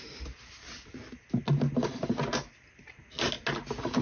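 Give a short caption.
Small clicks and taps from handling a plastic makeup stick and its cardboard box on a desk.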